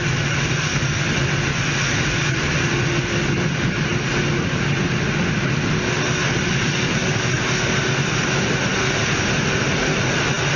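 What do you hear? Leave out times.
Sport motorcycle engine running hard at steady high revs during a top-speed run, with wind rushing over the onboard camera. The pitch holds nearly constant, echoing inside a road tunnel.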